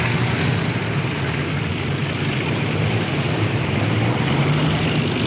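City street traffic: cars running by in a steady dense hiss with a low engine hum underneath.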